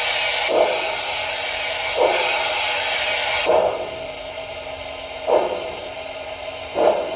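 Sound decoder of an HO-scale Broadway Limited Paragon 2 Pennsylvania Railroad 2-10-0 Decapod model playing slow steam-locomotive chuffs through its small speaker, about one every second and a half, over a steady steam hiss that drops away about three seconds in.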